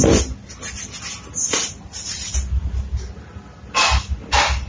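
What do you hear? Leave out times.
Hands rubbing and crumbling oiled coarse whole wheat flour in a stainless steel bowl: irregular scrunching strokes, with skin and flour brushing against the metal.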